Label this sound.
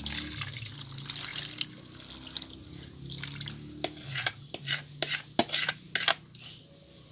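liquid pouring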